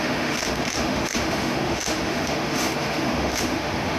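Layers of a plastic 3x3 Rubik's cube being turned by hand, giving a series of short, sharp clicks at irregular spacing, about six in a few seconds.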